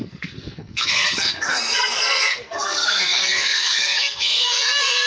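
Pig squealing loudly in long, drawn-out screams from about half a second in, broken by a few short gaps: the distress squeal of a pig being grabbed and held.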